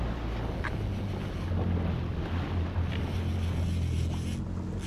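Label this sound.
jet ski engine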